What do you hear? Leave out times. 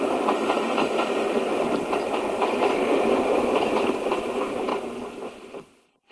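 Trains running past, heard through the hiss of old videotape: first a passing train.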